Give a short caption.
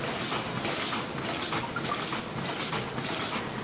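Plastic wicketer bag-making machine running.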